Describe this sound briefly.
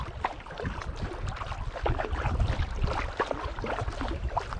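Water swishing and lapping along a moving sea kayak, with wind rumbling steadily on the microphone.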